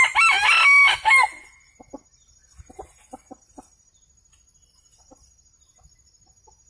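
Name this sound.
rooster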